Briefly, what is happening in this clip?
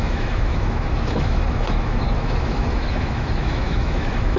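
Steady outdoor street and traffic noise, heaviest in the low end.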